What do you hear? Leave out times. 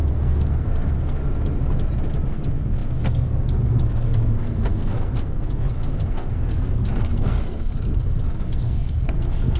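Diesel engine and road noise heard inside the cab of an Isuzu heavy rigid truck on the move. The engine note steps up and down several times as speed changes, with scattered clicks and rattles from the cab.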